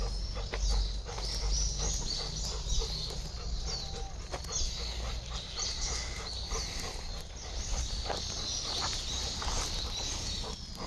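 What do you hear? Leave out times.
Golden retriever panting on a leash walk, with footsteps on an asphalt path.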